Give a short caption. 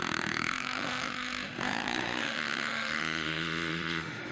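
Motocross dirt-bike engines revving hard as riders accelerate around the track, the pitch rising and falling with throttle and gear changes.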